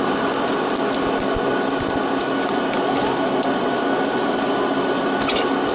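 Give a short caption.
Scattered light metallic clicks and taps of a small wrench working the rear chain adjuster on a dirt bike's swingarm, over a steady background hum.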